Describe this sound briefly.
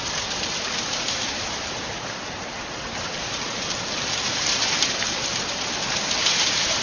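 Steady rain falling, a dense hiss of drops that swells and eases several times.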